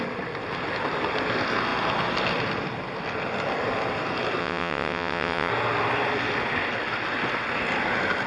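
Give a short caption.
HO scale model train running along its track, heard close up from aboard: a steady rushing rumble of wheels on rail and the small motor, swelling slightly now and then.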